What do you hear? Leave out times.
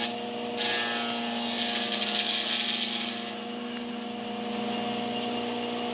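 Table saw running with a steady hum, ripping a wooden slab lengthwise in three stretches of loud hissing cutting.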